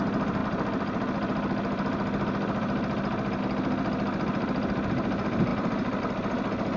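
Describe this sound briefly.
Small wooden boat's engine running steadily under way.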